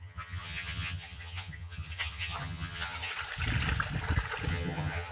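Water poured in a thick stream onto bare soil in a small brick-lined pit, splashing and gushing. It starts about half a second in and grows heavier from about three and a half seconds in.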